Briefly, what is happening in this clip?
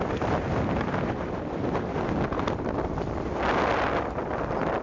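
Loud wind buffeting the microphone, a continuous rumble that swells and eases in gusts.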